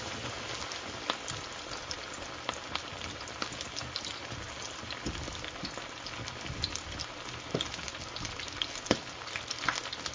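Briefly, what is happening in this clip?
Chicken wings frying in hot oil.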